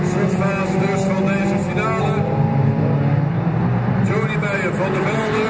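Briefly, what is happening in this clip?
Several 1600 cc autocross cars racing on a dirt track, their engines revving, with the pitch rising and falling over and over as they accelerate and lift through the corners.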